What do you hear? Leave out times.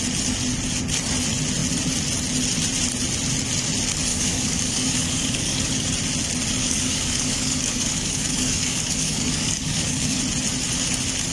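Steady noise inside a car driving through very heavy rain: engine and tyres on the wet road, with rain on the car's body and windscreen.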